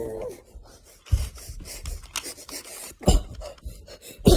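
A short strained vocal grunt, then rubbing and scraping with a few sharp knocks from a plastic action figure being handled close to the microphone.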